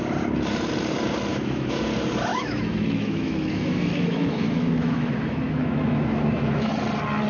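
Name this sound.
race car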